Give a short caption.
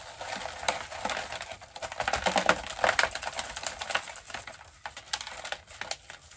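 Hands working a Monstera out of a thin clear plastic pot and crumbling chunky aroid mix of bark and perlite off its root ball, with bits falling onto a plastic tray.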